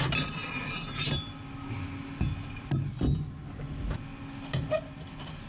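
Metal-on-metal scraping, rubbing and knocking as an electric power steering unit is worked and forced onto the steering column. It binds on a ring that still has burrs on it. There are irregular scrapes and several sharp knocks.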